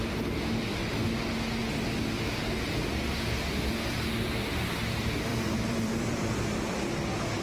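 New York City subway train running along the tracks: a steady roar of wheels on rail with a low, steady hum underneath.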